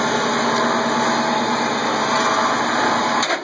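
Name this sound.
machine hum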